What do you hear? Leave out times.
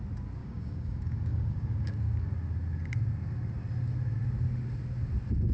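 A cat chewing dry kibble, with a few faint crunches over a steady low hum.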